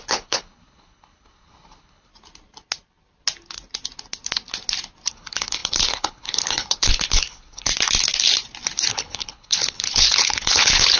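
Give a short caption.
Rapid tapping and scratching on plastic-wrapped lollipop balls in short bursts.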